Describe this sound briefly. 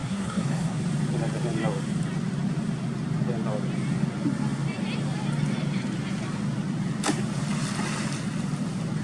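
A steady low hum under an even noisy background.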